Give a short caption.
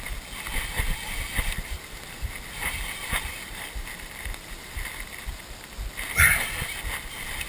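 Irregular low rumbling of wind and handling on a GoPro's microphone.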